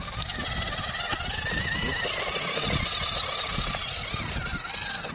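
Small electric motor and gearbox of a WPL 1/16-scale RC crawler truck whining under load as it climbs over rock, with irregular low thumps. The whine grows louder about a second in and eases off near the end.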